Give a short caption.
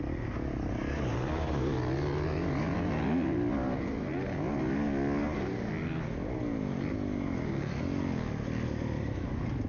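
Motocross dirt bike engine being ridden hard, its pitch climbing and dropping again and again as it revs up and shifts through the gears.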